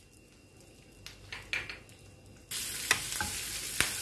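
Sliced green chillies, lemon slices and ginger sizzling in hot butter in a small non-stick pan, stirred with a wooden spatula that clicks against the pan. The first part is nearly quiet with a few faint taps; the loud, even sizzle comes in suddenly a little over halfway.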